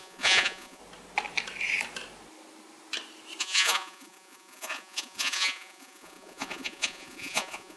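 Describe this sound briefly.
Large plastic toy building bricks and wheel parts being handled and pressed together: irregular sharp plastic clicks and snaps at uneven intervals, some in quick runs of two or three.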